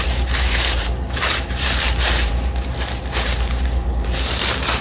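Tissue paper crinkling and rustling in irregular bursts as a tissue-wrapped bundle is pulled open, with one sharper rustle near the start.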